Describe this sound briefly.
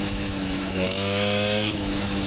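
Small motorbike engine under way, its pitch climbing and dropping as the rider speeds up and slows.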